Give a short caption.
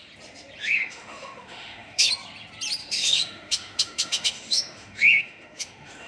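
Small parrots squawking and chirping.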